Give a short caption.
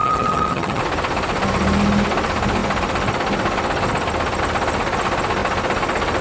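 Dump truck's diesel engine running steadily as it unloads fill soil.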